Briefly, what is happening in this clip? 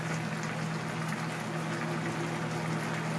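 Pan of tteokbokki in chili sauce boiling on the stove, a steady bubbling hiss with many small pops over a steady low hum.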